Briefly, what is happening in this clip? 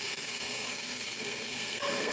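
Wine-and-stock pan sauce sizzling in a skillet as it comes to a boil.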